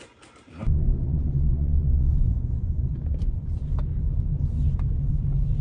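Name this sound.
car interior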